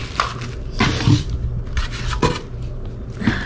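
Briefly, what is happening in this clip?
Sewing-machine accessories in plastic wrap and the cardboard box being handled during unboxing: a soft rustle of plastic with about five scattered light clicks and knocks.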